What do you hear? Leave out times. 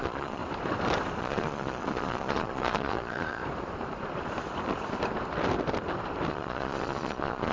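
Wind noise on a racing road bike's camera microphone: a steady, loud rush of air at riding speed, with scattered knocks.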